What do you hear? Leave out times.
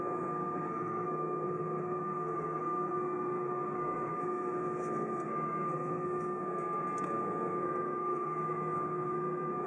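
Cabin noise inside an Airbus A320 on the ground, its jet engines idling.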